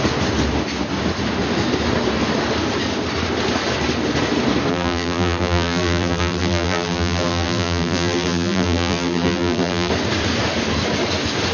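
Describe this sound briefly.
Freight train of covered hopper grain cars passing close by, steel wheels rolling over the rails with a steady rumble and clatter.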